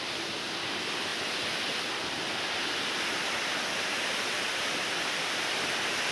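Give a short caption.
Steady rush of a small waterfall splashing down over rocks.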